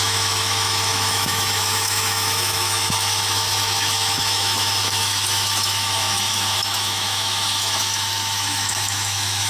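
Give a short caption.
Vibratory feeder tray buzzing with a steady low hum while plastic zipper pulls rattle along its track, with scattered sharp clicks.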